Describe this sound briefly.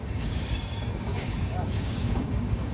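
Moving passenger train heard from its open doorway: steady rumble of wheels on the track.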